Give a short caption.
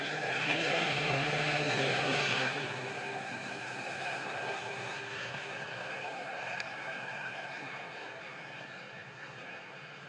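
Metra diesel commuter train pulling out.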